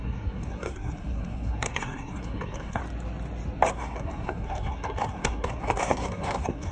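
Paper and cardboard being handled: a paper instruction leaflet folded and set down, then a cardboard box and its tray moved about on a table, with scattered light taps and rustles. A sharper knock about three and a half seconds in, and a busier stretch of crackly rustling just after it.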